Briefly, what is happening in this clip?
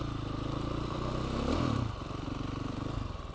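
Dirt bike engine running as the bike is ridden.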